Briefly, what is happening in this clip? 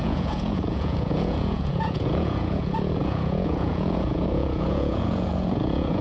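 Kawasaki KX450X's four-stroke single-cylinder engine under hard riding, revving up and down again and again as the throttle is worked, heard close up from the bike.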